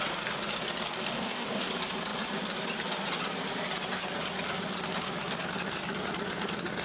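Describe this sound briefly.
Ford 460 V8 with a Holley four-barrel carburetor idling steadily while warm, its choke now open after a new electric choke cap was fitted.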